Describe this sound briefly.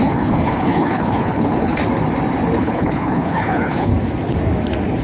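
Light rail tram running past at street level.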